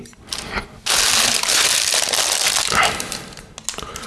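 Clear plastic packaging bag crinkling as it is handled, starting suddenly about a second in and lasting about two seconds.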